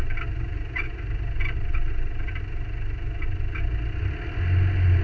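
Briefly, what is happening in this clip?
Ford Ranger four-wheel drive driving along a rough dirt track: steady engine and tyre rumble that swells and eases.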